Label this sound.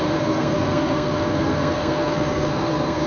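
welding arc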